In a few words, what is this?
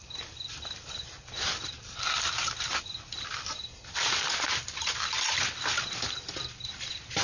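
cricket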